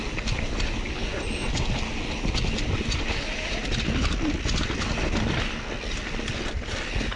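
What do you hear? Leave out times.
Mountain bike riding fast over a rocky, rooty dirt trail: tyres crunching on the dirt and the bike rattling and clicking over bumps, with wind buffeting the handlebar-mounted microphone.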